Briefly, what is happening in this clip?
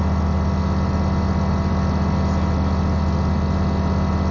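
Grob G109B motorglider's 100 hp FADEC-controlled Rotax 912 flat-four engine and constant-speed MT propeller running steadily at high power during the climb after takeoff, heard from inside the cockpit.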